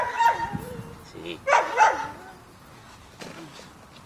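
A dog giving two short bursts of high-pitched vocalising, each falling in pitch, about a second and a half apart.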